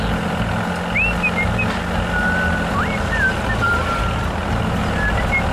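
Diesel tractor engine running steadily, with short high chirps and rising whistled swoops over it.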